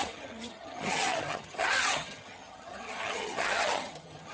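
Rope-and-pulley fish toy on a playground line being worked by hand: four rasping strokes, each with a squeak that slides in pitch.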